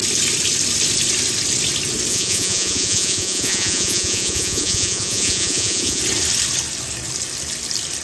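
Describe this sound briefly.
Fisher & Paykel WL8060P1 top-loading washing machine filling: water rushes into the drum continuously.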